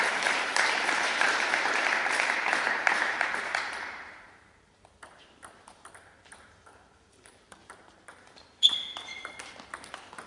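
Spectators clapping for about five seconds, then fading out. After that come the light, sharp clicks of a table tennis ball being served and rallied off table and bats, with one louder, ringing click about nine seconds in.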